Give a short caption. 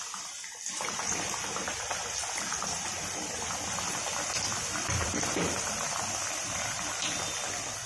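Batter-coated banana slices deep-frying in hot oil in a kadai: a steady sizzle and bubbling, with a few sharp knocks of a spatula against the pan.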